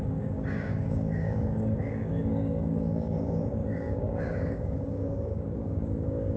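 Birds calling outdoors: short calls repeated irregularly, roughly once a second, over a steady low background rumble.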